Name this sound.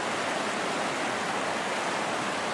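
stream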